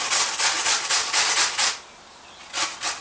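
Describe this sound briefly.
Raw potato being grated on a metal box grater.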